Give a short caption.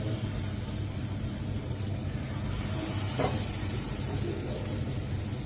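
Batter-coated mushroom pieces deep-frying in hot oil in a kadhai: a steady sizzle.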